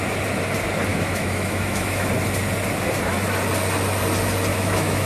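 Diesel engine of an XCMG rotary drilling rig running steadily, a constant low drone.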